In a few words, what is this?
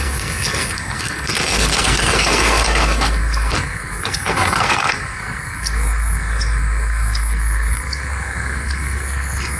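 rustling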